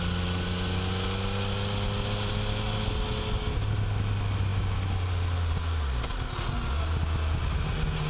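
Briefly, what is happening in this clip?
Yamaha Tracer 900's three-cylinder engine heard from on board while riding uphill.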